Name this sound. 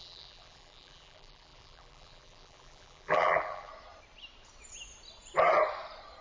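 horse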